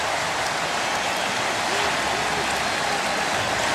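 Stadium crowd cheering a touchdown, a steady, even wash of noise from thousands of voices.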